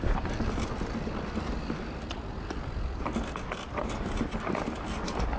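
Scott Genius 950 mountain bike rolling along a dirt trail: tyre noise and a low rumble, with frequent sharp clicks, rattles and knocks from the bike going over bumps, the loudest about halfway through and a cluster more near the end.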